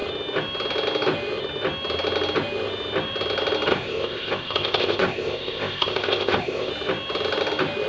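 Automatic paint tinting machine running as it dispenses colorant: a rhythmic mechanical whir with shifting pitched tones and clicks about twice a second.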